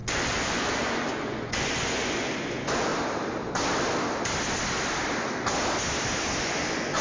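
About six gunshots from an AR-type carbine and then a handgun, irregularly spaced a second or so apart. Each shot is a sharp crack that turns into a second or more of harsh, even hiss, like static.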